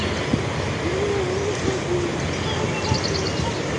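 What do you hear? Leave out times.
Birds chirping and calling over a steady outdoor background hiss.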